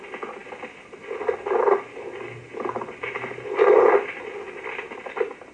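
Stethoscope recording of a pleural friction rub after a cough: a rough rubbing noise that swells in bursts through breathing in and out, loudest about four seconds in and fading near the end. It is the sign of inflamed pleural layers, roughened by fibrin deposits or adhesions, rubbing against each other.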